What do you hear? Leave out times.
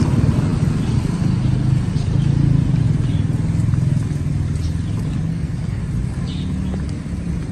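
A car passing along the street.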